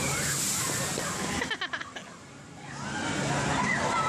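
Spray from a water ride's splashdown pouring down over the walkway in a loud, rushing wash. The wash dies away about halfway through, with a few sharp knocks as it tails off.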